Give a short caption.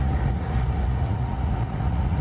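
Freight train of Tropicana refrigerated boxcars rolling past: a loud, steady rumble of steel wheels on rail.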